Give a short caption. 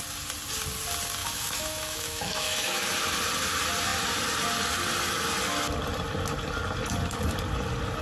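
Meat-stuffed green peppers frying in oil in a Staub cast-iron pot, with a steady sizzle. A few sharp clinks come first.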